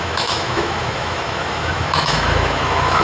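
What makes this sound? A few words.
computer mouse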